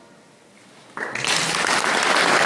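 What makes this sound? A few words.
applause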